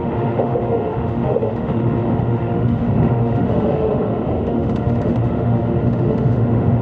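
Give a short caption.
A train running at speed, heard from inside the carriage: a steady rumble of wheels on the rails under a constant low hum.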